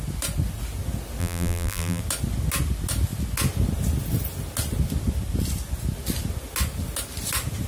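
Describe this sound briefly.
Electric kettle's power switch clicking, about a dozen sharp clicks at uneven intervals over a steady low background rumble, as it is tried and fails to power on: the kettle is getting no power.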